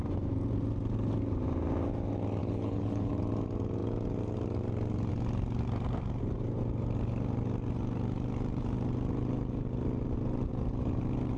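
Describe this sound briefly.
Cruiser motorcycle engine running at a steady road speed, with wind rumbling on the microphone.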